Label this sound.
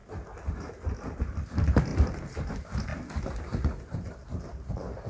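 horse hooves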